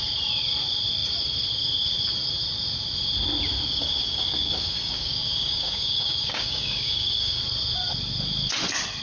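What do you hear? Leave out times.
Pneumatic nail gun firing nails into bamboo.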